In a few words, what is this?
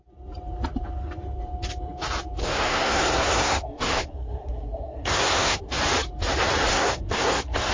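airbrush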